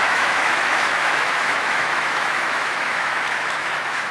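Audience applauding, steady clapping that begins to die down near the end.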